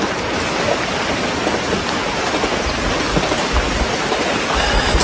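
Steady rain falling, a faint even hiss, with a couple of low rumbles in the second half.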